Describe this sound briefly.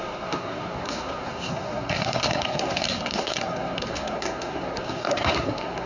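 Clear plastic wrap on flat-packed furniture crinkling and crackling as it is handled: scattered clicks.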